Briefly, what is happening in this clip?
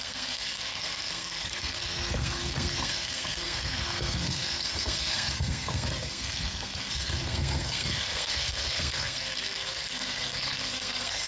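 Apple slices frying in oil and butter in a stainless steel pot with a steady light sizzle, stirred by a spatula that scrapes and knocks against the pot.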